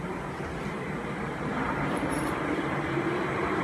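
Steady mechanical running noise of machinery in a CNC router workshop, growing slightly louder, with a faint hum that rises in pitch over the last couple of seconds.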